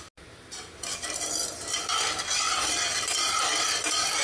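A stainless-steel slotted spoon stirring sugar and water in a non-stick pan, scraping and now and then tapping against the pan. It is quieter for the first two seconds, then the scraping turns steady.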